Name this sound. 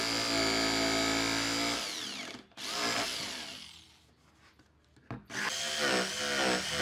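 power tool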